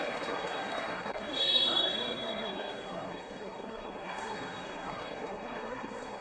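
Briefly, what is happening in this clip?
Gymnasium ambience of crowd chatter and voices echoing in a large hall.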